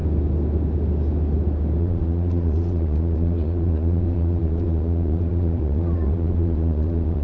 9F22CF28+CP - 737-800 cabin ambience
Somewhere over the English Channel sitting in seat 27F LGW to JSI